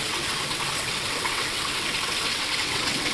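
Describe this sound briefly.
Thin stream of water falling from a rock spout into a pond: a steady splashing hiss.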